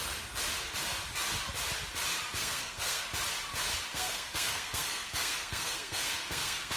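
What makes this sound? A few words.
steam locomotive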